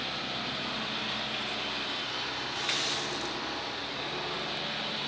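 Steady background noise of road traffic, with one brief hiss about two and a half seconds in.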